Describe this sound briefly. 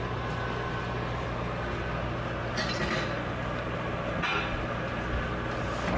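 Microwave oven: two keypad beeps as the time is set.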